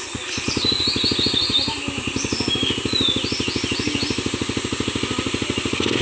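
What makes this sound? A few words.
motorcycle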